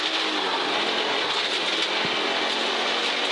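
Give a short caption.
Audi Quattro Group B's turbocharged five-cylinder engine, heard from inside the cabin, revving up and down again and again through the gears at full stage pace. A constant hiss and rattle of gravel spraying against the underbody and wheel arches runs under it.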